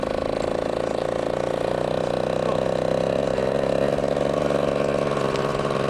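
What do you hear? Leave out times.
Yamaha DT 125's single-cylinder two-stroke engine running steadily at low revs.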